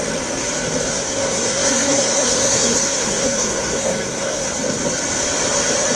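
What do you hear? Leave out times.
A fishing boat's engine running steadily at speed as the boat approaches, mixed with a steady rush of water.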